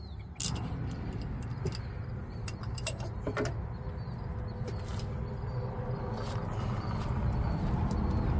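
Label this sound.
wrench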